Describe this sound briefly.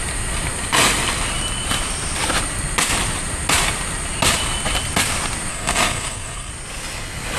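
Machete chopping at small plants and undergrowth at ground level.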